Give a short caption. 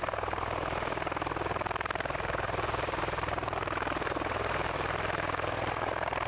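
MV-22 Osprey tiltrotor running steadily, a low beat from its proprotors under a broad rush from its turboshaft engines.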